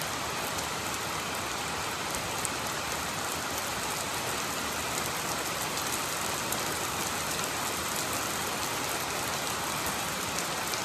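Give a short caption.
Heavy rain falling steadily, an even hiss.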